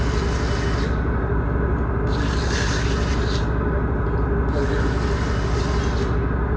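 Handheld electric buffer running with a steady hum while polishing aluminum. A higher rubbing hiss from the pad on the metal swells and drops away about every two and a half seconds.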